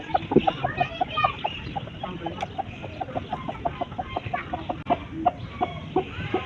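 Chicken clucking: a long run of short, quick clucks, several a second.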